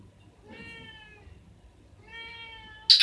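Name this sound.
cat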